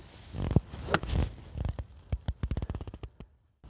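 A golf iron swung through a shot, with one sharp strike about a second in, then a run of quick faint clicks before the sound cuts off shortly before the end.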